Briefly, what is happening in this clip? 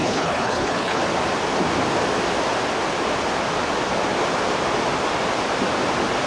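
The Hozu River rushing steadily through its rocky gorge.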